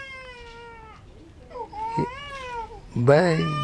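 Two drawn-out, high-pitched cries: the first falls slowly over about a second and a half, and a shorter second one comes about two seconds in. A man's voice starts speaking near the end.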